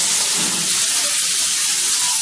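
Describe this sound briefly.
A Great Western steam locomotive hissing loudly and steadily with steam.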